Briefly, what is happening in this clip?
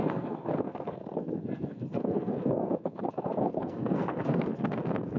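Strong mountain wind buffeting a phone microphone.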